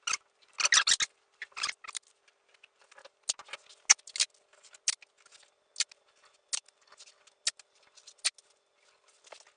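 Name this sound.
sandpaper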